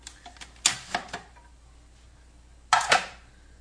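Clicks and knocks of a Bosch food processor's plastic lid and feed tube being handled and taken off the bowl, the motor stopped: a few light clicks in the first second and a half, then two sharper knocks about three seconds in.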